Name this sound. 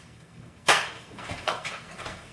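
smack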